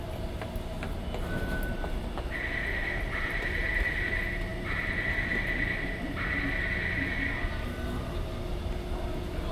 Yongchun Station, Xinyi District - Into the MRT stations
Taipei City, Taiwan